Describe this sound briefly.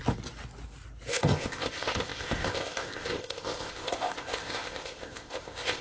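Plastic packaging crinkling and crackling as a plastic sandwich bag is pulled out of its pack.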